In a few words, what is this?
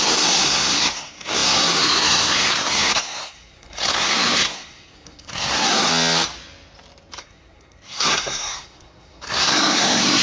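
rotary hammer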